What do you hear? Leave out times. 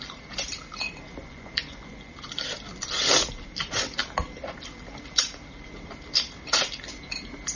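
Eating sounds of a person picking at braised fish with chopsticks: many sharp clicks of chopsticks and bones against a plate and bowl.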